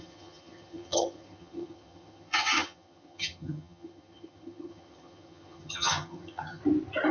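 A few short knocks of a steel spoon in an aluminium kadhai, the loudest about two and a half seconds in, then water poured from a steel tumbler into the curry, splashing for the last two seconds or so.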